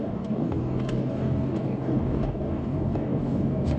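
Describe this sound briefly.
A car driving: a steady engine hum and road rumble whose pitch shifts slightly now and then, with a few faint rattles.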